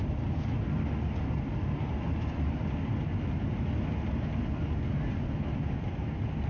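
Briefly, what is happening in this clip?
Steady running rumble heard inside a Mark 3 passenger coach of an InterCity 125 (HST) travelling at speed: wheels on the rails and the coach body vibrating, even throughout.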